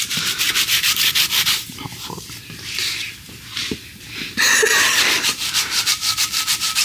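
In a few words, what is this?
rubbing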